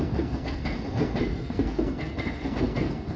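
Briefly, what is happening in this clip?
London Underground S Stock (Bombardier Movia) train.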